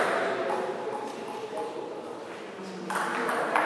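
Table tennis ball clicking off rubber-faced bats and the table in an echoing hall, with short ticks through the middle and the rally's sharper hits from about three seconds in.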